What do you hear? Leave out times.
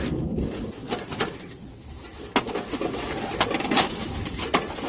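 Gloved hands rustling and crinkling a sheet of fine mesh netting as it is pulled over the open end of a metal stovepipe to make a spark catcher, with irregular light clicks and taps against the pipe.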